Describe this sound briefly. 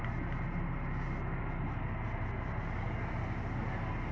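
Fire truck diesel engines running steadily, an even low drone.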